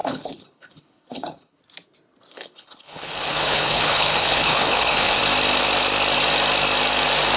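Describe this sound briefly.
A few scattered clicks and knocks.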